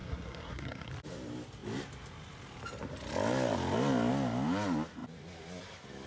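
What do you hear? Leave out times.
Enduro dirt bike engines revving, the pitch climbing and dropping again several times as the throttle is worked.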